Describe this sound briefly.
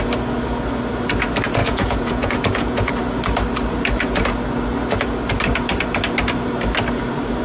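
Typing on a computer keyboard: several short runs of keystrokes with pauses between.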